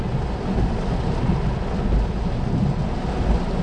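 Heavy rain drumming steadily on a car's windshield, heard from inside the cabin, with a deep low rumble underneath.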